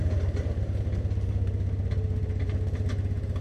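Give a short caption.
ATV engine running at low, changing throttle while riding slowly along a rough woods trail, a steady low hum with a higher whine that rises and falls several times.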